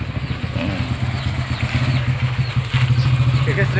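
Motorcycle engine idling steadily, a low fast pulsing that grows a little louder about three seconds in.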